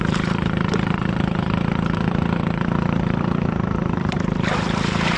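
A small boat engine idling with a steady hum, with water splashing and sloshing as a pipe fish trap is worked up out of the shallows.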